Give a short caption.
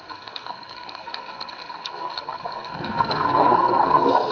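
Underwater scuba breathing.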